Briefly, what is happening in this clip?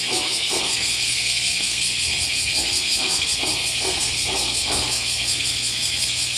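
A high, insect-like buzz that pulses rapidly and evenly without a break, over a steady low hum.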